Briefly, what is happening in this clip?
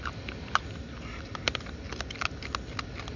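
Baby raccoon eating dry kibble from a metal pan: a steady run of small, irregular crunches and clicks as it chews.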